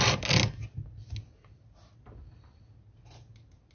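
A magazine being slid and straightened by hand on a wooden tabletop: a brief scraping rustle in the first second, then a few faint taps.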